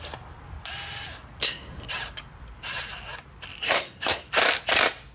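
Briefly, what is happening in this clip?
A power tool driving bolts into the engine in short trigger pulls: a few quick bursts.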